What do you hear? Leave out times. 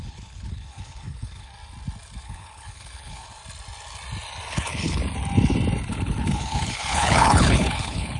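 Small remote-control toy car's electric motor whining as it drives on asphalt.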